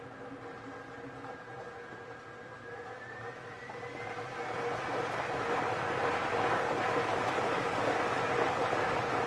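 Lottery draw machine mixing its balls: a steady motor hum whose pitch rises about two and a half seconds in. A dense clatter of balls tumbling in the clear mixing chamber builds and gets louder from about three and a half seconds in.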